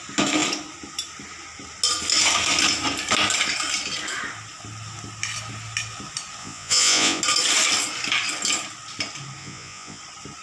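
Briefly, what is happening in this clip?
Metal slotted spatula scraping and clanking against a steel kadai as greens and crabs are stirred, in irregular bursts.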